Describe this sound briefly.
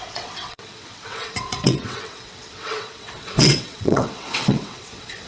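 Kitchenware being handled on a table: a few light clinks, a knock.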